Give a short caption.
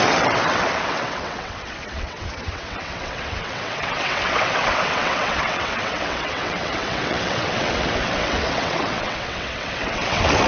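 Small waves on a calm sea breaking and washing up a pebbly beach.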